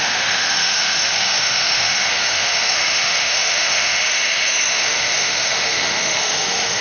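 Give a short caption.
Bombardier Challenger 300-series business jet taxiing, its two rear-mounted Honeywell HTF7000 turbofans running with a continuous rush and a thin high whine.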